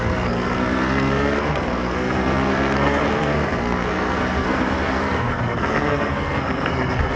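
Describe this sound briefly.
Onboard sound of a Lifan-engined grass racing kart at race pace. The engine's pitch keeps dropping and climbing again, with several dips through the lap.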